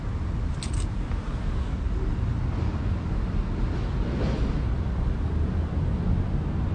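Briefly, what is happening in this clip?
Steady low rumble of outdoor background noise.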